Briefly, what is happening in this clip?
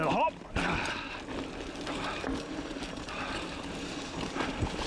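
Hardtail 29er mountain bike running fast down a dry dirt singletrack: continuous tyre rumble and frame rattle, with sharp knocks as the wheels hit ruts and rocks.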